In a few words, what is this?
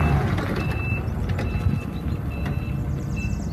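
forklift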